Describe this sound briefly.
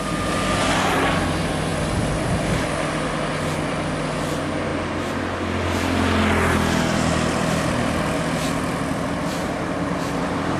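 Heavy diesel buses and trucks passing on a highway.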